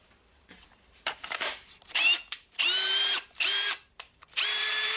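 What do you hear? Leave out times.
Makita DDF483 18V brushless drill-driver test-run after a new gear assembly is fitted, its bare spindle spinning with no chuck. It is triggered in a few short blips.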